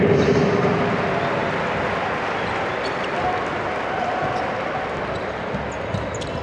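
Basketball game in a large arena: a ball dribbled on the hardwood court over steady crowd noise, with short knocks and sneaker sounds picking up late, including one brief high squeak near the end.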